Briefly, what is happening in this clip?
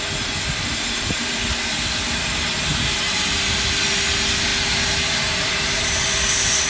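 Water-tube steam boiler plant running, its burner, fans and steam lines giving a steady roar and hiss with a constant low hum.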